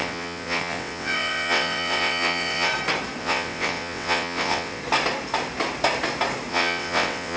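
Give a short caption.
Metal hammering.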